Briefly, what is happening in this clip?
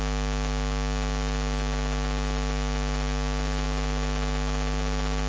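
Steady electrical mains hum with many overtones over a layer of hiss, and nothing else: the empty soundtrack of a silent home-movie film transfer.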